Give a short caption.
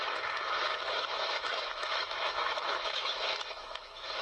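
Steady loud hiss with scattered crackles.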